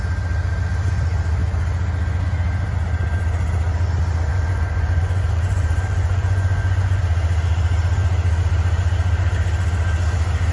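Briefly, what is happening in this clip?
Norfolk Southern diesel locomotives running, a deep steady engine drone with a thin whine above it, growing slowly louder as the locomotives draw nearer.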